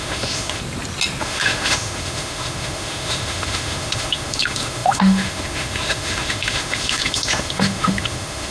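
Scattered clicks and light knocks of a clay lid and gourd bottle being handled beside a clay pot, with one sharp knock about halfway through. Faint bird chirps behind.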